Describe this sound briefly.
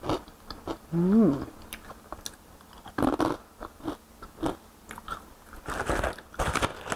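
Close-miked crunching and chewing of a crispy fried sweet potato chip.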